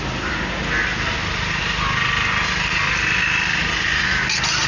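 A steady low background rumble runs throughout. Near the end, a plastic spoon stirring yogurt marinade in a metal bowl gives a couple of short clicks against the bowl.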